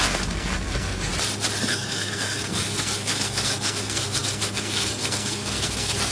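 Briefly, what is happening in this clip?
Crinkling of thin disposable plastic gloves and rustle of dried seaweed sheets as hands press seasoned rice onto the seaweed and roll it up, with small clicks and handling noises throughout.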